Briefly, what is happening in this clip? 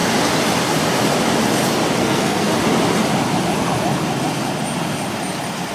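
Trains rumbling across a steel girder railway bridge, mixed with busy road traffic below. The loudest stretch comes first as a high-speed train passes.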